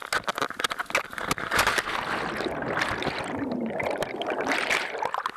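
Wind buffeting a body-worn camera's microphone in crackling gusts during a cliff jump, then a plunge into water about one and a half seconds in, followed by churning, gurgling water as the jumper goes under and surfaces. The sound cuts off suddenly at the end.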